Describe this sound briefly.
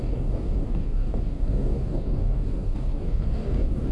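Empty open-top coal cars of a freight train rolling past, a steady loud rumble of steel wheels on the rails.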